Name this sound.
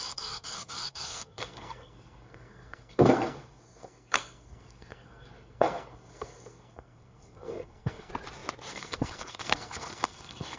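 spray can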